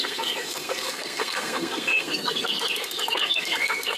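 Birds chirping and calling in short, twisting notes, busiest in the second half, with a few light clicks.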